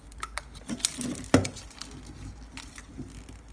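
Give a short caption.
Plastic and paper wrapping of a Mini Brands capsule ball crinkling and tearing as it is peeled open by hand, in irregular crackles.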